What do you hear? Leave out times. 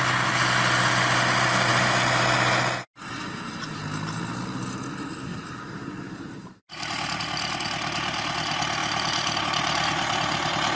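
Ursus C-360 tractor's four-cylinder diesel engine running, heard in three short clips that cut off abruptly into silence.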